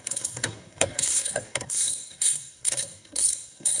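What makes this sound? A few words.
ratchet wrench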